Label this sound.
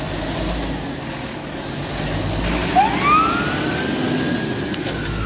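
fire engine siren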